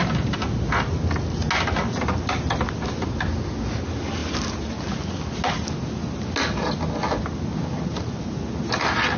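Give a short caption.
A leather strap and its metal buckle handled while a lace is tied to a leather quiver: quiet rustling of leather with scattered sharp clicks and clinks of metal, a few of them louder than the rest.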